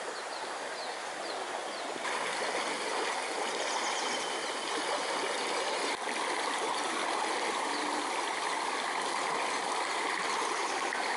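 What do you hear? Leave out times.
Shallow mountain river, the Azusa River, babbling over a gravel bed: a faint, steady rush of running water.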